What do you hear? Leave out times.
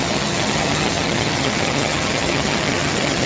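River water rushing steadily over rocks and cascades.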